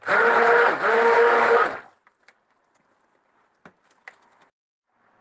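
Handheld stick blender running for about one and a half seconds in thick cold-process soap batter that has reached light trace, then switched off. A motor whine with a slight dip midway.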